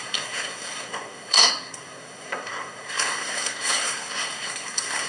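A spoon scraping and tapping against a bowl while whipped cream is scooped into a plastic bag, with one sharp clink about one and a half seconds in and soft plastic rustling later on.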